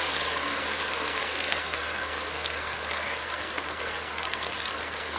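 Taro root (arbi) pieces frying in hot oil in a non-stick pan: a steady sizzle and crackle while a spatula stirs them. The sound drops out briefly near the end.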